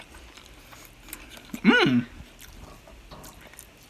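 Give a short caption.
Someone eating mushy food from a bowl with a metal spoon: quiet chewing and a few sharp spoon clicks against the bowl.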